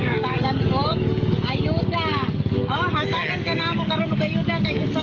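Women's voices talking and exclaiming with swooping pitch, loudest about one and a half to two and a half seconds in, over the steady running of a vehicle engine nearby.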